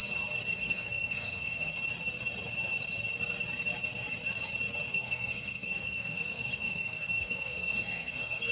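Steady high-pitched insect drone, such as cicadas or crickets, with short chirps repeating about once a second over it.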